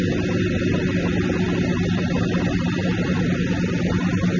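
Caterpillar C12 diesel engine of a 1997 Kenworth dump truck idling with a steady low hum.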